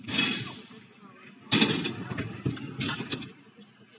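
Stunt scooter wheels rolling on concrete, a rough grinding noise with sharp clacks, starting suddenly and loudly about two seconds in as riders push off toward the ramp.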